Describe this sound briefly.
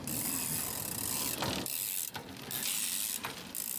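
Bicycle freewheel hub ratcheting as the bike rolls and the pedals are worked, mixed with tyre noise on concrete.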